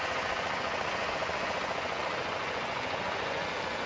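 A loud, steady engine-like mechanical running sound.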